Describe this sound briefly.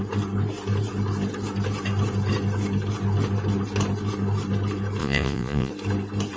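LG HB-152CE bread maker kneading dough: its motor hums low and steady while the paddle turns the dough ball, and the sound pulses unevenly as the ball drags and knocks around the pan.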